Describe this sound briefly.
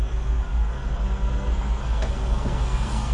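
Articulated Solaris Urbino 18 city bus driving, heard from on board: a steady low rumble of engine and road noise with a constant hum.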